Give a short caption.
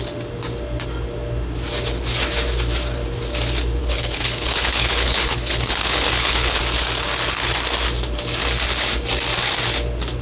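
Crisp fried samosa-sheet chips being crumbled by hand over a dish of chana chaat: dense crackling crunches in two long spells, over a steady low hum.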